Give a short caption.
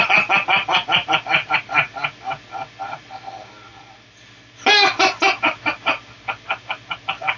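A man laughing hard in cackling bouts of quick repeated 'ha' pulses. Each bout starts loud and trails off.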